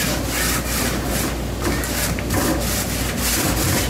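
Small paint roller rolling wet paint over a wooden cabinet panel: a run of faint, soft swishing strokes.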